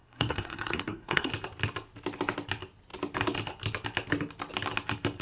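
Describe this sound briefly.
Typing on a Leopold FC660M mechanical keyboard with stock Cherry MX Black linear switches.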